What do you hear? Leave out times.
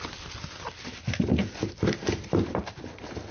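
Clear plastic packaging bags crinkling and rustling as a hand digs through a cardboard box of wrapped stainless steel pots and lids, with irregular soft knocks among the crackles.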